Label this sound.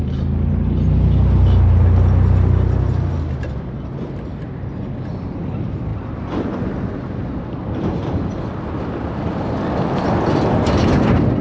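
road traffic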